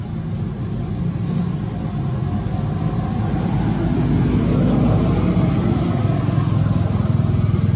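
Engine rumble of a passing road vehicle, growing louder about halfway through and holding there.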